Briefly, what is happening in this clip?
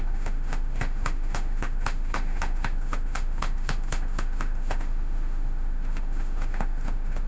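A deck of tarot cards being shuffled by hand.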